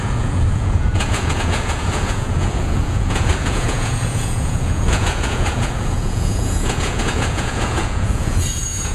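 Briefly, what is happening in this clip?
Double-stack intermodal well cars rolling steadily past, their wheels clattering rhythmically over the track with a deep rumble. A few brief high wheel squeals come through along the way.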